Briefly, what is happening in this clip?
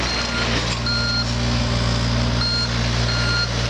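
Diesel engine of a John Deere 35G compact excavator running steadily.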